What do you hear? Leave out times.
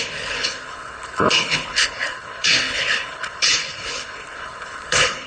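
A metal spoon knocking against a stainless steel pot while scooping.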